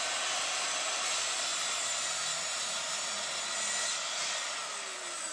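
Wesco electric circular saw running at full speed and cutting a 45-degree bevel through an MDF baseboard, a loud steady whine with the rasp of the blade in the board. It eases off a little near the end as the cut finishes.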